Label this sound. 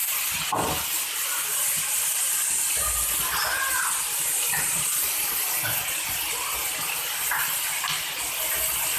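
frying food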